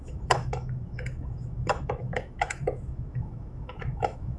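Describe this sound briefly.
Allen key working a bolt out of a motorcycle's metal side cover.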